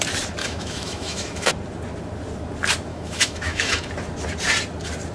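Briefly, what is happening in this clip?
Clicks and knocks of small motor parts being handled.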